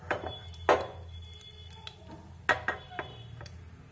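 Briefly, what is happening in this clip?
Metal spatula knocking and scraping against a small tadka pan while stirring spices in hot oil: several sharp clinks.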